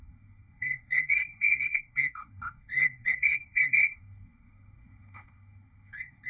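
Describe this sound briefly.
Cockatiel whistling a tune: quick runs of short, clear whistled notes in four phrases with short pauses between them. A single short click falls between the third and fourth phrases.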